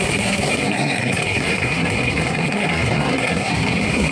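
A small 9.9 hp outboard motor idling, a steady low rumble with a faint thin whine.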